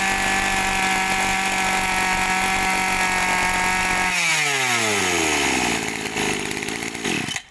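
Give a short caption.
Mitsubishi TL23 23cc two-stroke brush cutter engine running.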